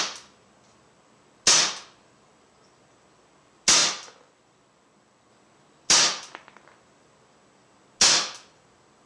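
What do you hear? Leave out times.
Umarex Legends M712 CO2 blowback BB pistol firing single shots on semi-auto.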